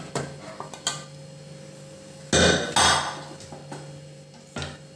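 A metal pressure cooker lid being opened and lifted off: a few light clicks and scrapes, then two loud metal clanks about half a second apart midway through, and a smaller knock near the end.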